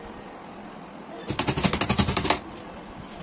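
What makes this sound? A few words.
hammer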